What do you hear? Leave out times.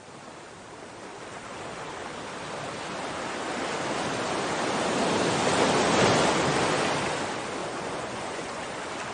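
Ocean surf washing over a rocky shore.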